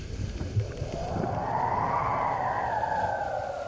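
Wind rushing over the camera microphone and water hissing under a kiteboard planing across chop, with a whistling tone that rises over about two seconds and then slowly sinks.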